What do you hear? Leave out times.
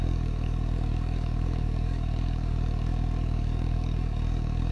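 Suzuki GSR750's inline-four engine idling steadily.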